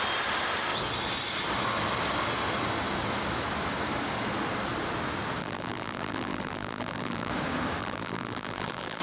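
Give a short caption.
2014 Hyundai Genesis engine idling and revved in two bursts, each of a few quick throttle blips where the pitch climbs and falls back to idle.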